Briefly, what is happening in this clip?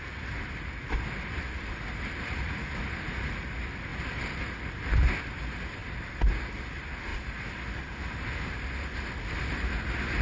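Wind and water rushing past a windsurfing board and rig sailing fast through choppy sea, heard close-up with wind noise on the microphone.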